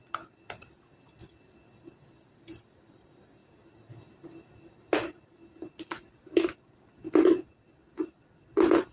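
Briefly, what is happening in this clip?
Close-up chewing of a dry, crunchy slab of black star.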